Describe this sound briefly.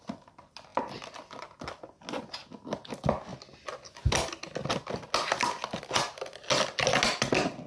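Plastic packaging crinkling and being snipped with scissors, in irregular bursts of rustling and clicks with short pauses.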